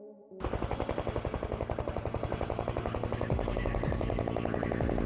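Two-bladed helicopter's rotor chopping: a rapid, even beat of blade slaps, roughly ten a second. It starts suddenly about half a second in and grows slightly louder.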